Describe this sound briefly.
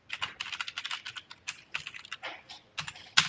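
Typing on a computer keyboard: quick runs of keystrokes.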